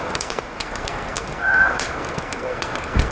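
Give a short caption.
A knife working a thin wooden strip, giving many small sharp clicks and cracks of the blade in the wood.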